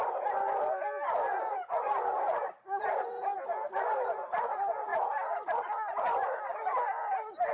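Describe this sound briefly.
A pack of dogs barking and howling without pause, many voices overlapping into one dense din.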